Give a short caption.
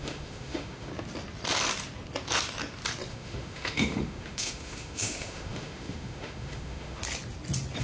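Chewing and crunching of peanuts eaten with bobolo, in scattered crunches.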